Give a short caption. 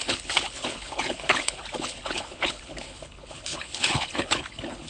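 Dry grass and brush crackling and rustling under a person's feet and hands, in irregular bursts, as he climbs down a grassy, muddy canal bank.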